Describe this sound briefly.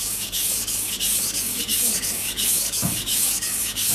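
Steel knife blade stroked back and forth on a wet Japanese water stone, the angle held steady by a clip-on guide rail.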